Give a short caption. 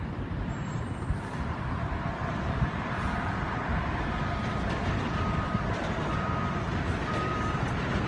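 Metra Highliner II electric multiple-unit train approaching and running past close by, its rumble growing steadily louder.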